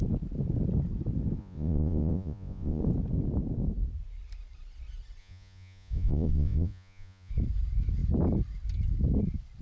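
Wind buffeting the microphone in irregular low gusts, easing briefly about four seconds in and then swelling again. From then on a faint, steady high whine pulses about three times a second underneath.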